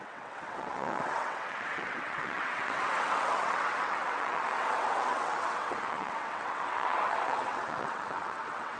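Wind rushing over the microphone of a camera held outside a moving car, mixed with the car's road noise: a steady rushing sound that grows louder a second or two in and rises and eases slightly after that.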